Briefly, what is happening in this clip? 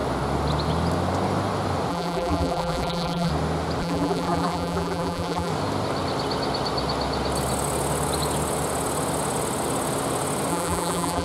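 Steady outdoor hiss of water and breeze.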